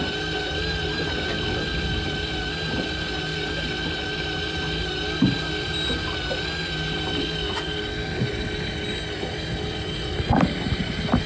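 Fishing reel winding in line against the load of a hooked fish, a steady mechanical whine. A knock about halfway, and a few louder knocks near the end.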